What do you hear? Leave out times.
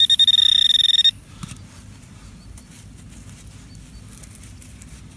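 Handheld metal-detector pinpointer sounding a high continuous alarm tone that breaks off and comes back several times as its tip is moved through the loose soil, signalling a small metal target.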